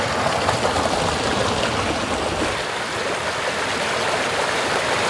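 Shallow forest stream flowing over rocks: a steady, even rush of water.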